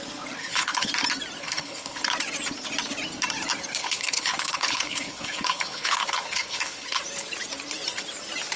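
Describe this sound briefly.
Irregular clicks, clinks and knocks of hand tools and metal parts being handled while a scooter engine is assembled by hand.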